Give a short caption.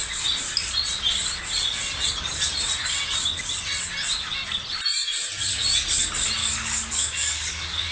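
Looped nature ambience: birds chirping over a steady, high insect chorus with a low rumble underneath.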